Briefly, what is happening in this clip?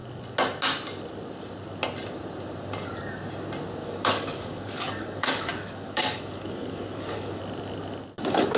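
MIG welder laying spot welds on a hardened handsaw blade to anneal the steel so it can be drilled.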